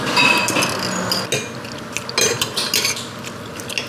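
Forks and knives clinking and scraping against white porcelain plates as two people cut into their food, with several short sharp clicks spread across the few seconds.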